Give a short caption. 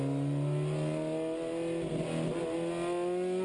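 Honda CRX's non-VTEC B20 2.0-litre four-cylinder engine driven hard on a race lap, heard from inside the cabin: its pitch climbs and falls again and again, with a few sudden drops.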